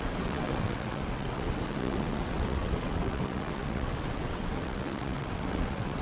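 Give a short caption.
Sea surf washing steadily against the rocks, with wind noise on the microphone.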